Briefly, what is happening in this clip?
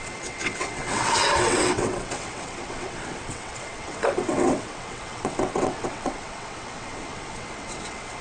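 Light handling sounds of a plywood model boat hull and its false transom.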